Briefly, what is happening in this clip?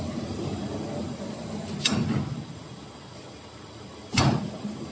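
Darin DRC-75 cereal bar cutting machine running.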